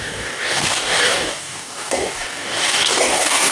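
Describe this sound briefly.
A hooked trout being played on a fly rod, splashing and sloshing at the surface in irregular bursts, with the fly line handled and stripped in by hand.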